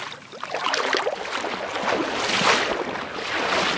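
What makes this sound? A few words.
water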